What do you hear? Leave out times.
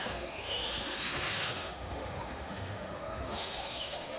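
Electric 1:10 touring cars with 13.5T and 8.5T brushless motors racing past: high motor whines rise in pitch as the cars accelerate and drop as they brake, several times over, above a low background rumble.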